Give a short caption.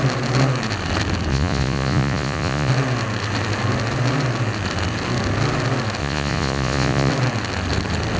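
Parrot AR.Drone quadcopter's electric motors and propellers whirring close to the microphone in flight.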